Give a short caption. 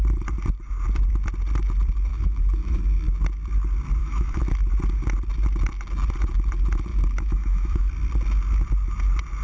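Mountain bike riding down a dirt singletrack, heard through a bike- or helmet-mounted action camera: wind rumbling over the microphone, with constant rattling and knocking as the bike rolls over the rough trail.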